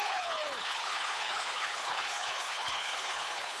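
A sportscaster's drawn-out goal call falls in pitch and trails off within the first second. Steady arena crowd noise from the hockey crowd follows.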